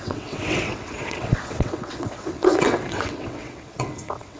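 A few light clicks and knocks of kitchenware being handled: an electric kettle lifted and brought to a steel cooking pot, with a louder double knock about three seconds in.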